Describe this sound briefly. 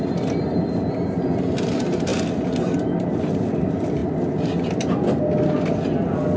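Inside the passenger car of a JR E231-series commuter train as it comes to a stop at a platform and stands: steady cabin noise, indistinct passenger voices and scattered small knocks and clicks.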